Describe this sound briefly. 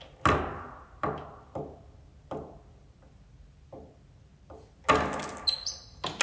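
Door security chain being handled: chain links rattling and clinking with sharp metal clacks.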